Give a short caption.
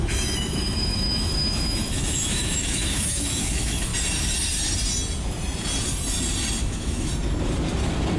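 Freight train boxcars rolling past, with a steady low rumble of wheels on rail. Short high-pitched wheel squeals come and go throughout.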